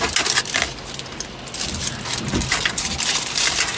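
Cake container and eating utensil being handled: a few sharp clicks and taps in the first second, then faint handling sounds.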